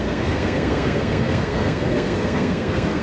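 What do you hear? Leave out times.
A mixed freight train of boxcars and covered hoppers rolling past at close range: a loud, steady rumble and rattle of steel wheels on rail.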